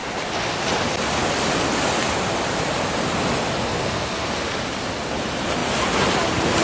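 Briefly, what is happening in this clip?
Ocean surf breaking and washing up a sandy beach, a steady rush that swells and eases with the waves.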